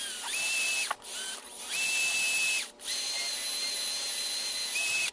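Cordless drill spinning a wire wheel brush against a rusty pocketknife blade, run in about five short bursts, each starting with a whine that rises as the motor spins up, over the hiss of the wire on steel.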